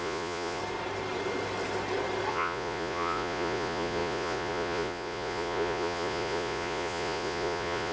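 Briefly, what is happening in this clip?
Potter's wheel running with a steady mechanical hum as the spinning wheel head turns.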